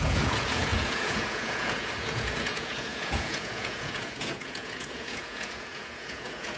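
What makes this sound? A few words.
model train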